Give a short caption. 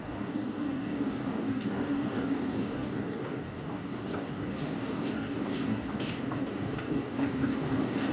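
A New Jersey Transit bilevel passenger train rolls past along the platform. Its wheels click irregularly over the rail joints above a steady low hum, getting slightly louder as it goes.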